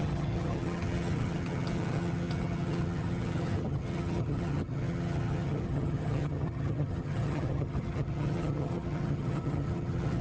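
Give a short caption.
Snowmobile engine running steadily at travelling speed while pulling a sled along a trail.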